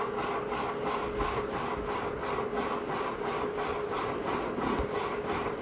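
Ragdoll cat purring faintly while being stroked: a soft, even, rasping rhythm.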